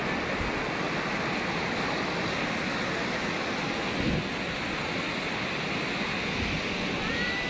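Ocean surf: waves breaking and foamy swash washing up a sandy beach, a steady hiss of water.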